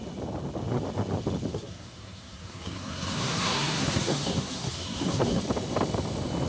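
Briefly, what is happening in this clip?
Wind rushing over the microphone and a motor vehicle's engine and road noise while riding on an open vehicle along a road.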